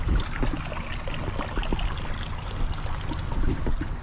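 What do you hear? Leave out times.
Rubbing and rustling from a GoPro strapped to a moving dog's back, with a low rumble and scattered knocks as she walks through plants and over gravel.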